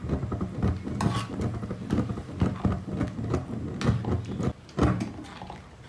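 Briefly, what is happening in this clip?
Thick lentil curry in a metal wok: liquid plops and drips.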